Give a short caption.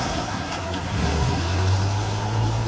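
Mahindra Yuvo 475 DI tractor's diesel engine running steadily under load as it pulls a loaded trolley.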